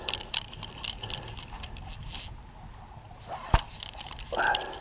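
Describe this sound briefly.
Fly reel and line handling while a hooked striped bass is played on a bent fly rod: scattered light clicks.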